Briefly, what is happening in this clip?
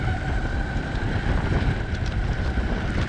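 Electric skateboard motors whining as the Eovan GTS Carbon Pro rides a dirt trail.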